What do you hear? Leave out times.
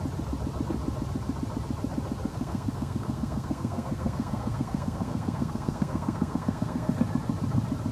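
A small engine idling steadily with an even, rapid pulse.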